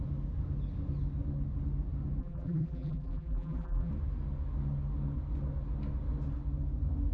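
A Dutch barge's engine running steadily under way, a low, even hum with a rumble beneath it.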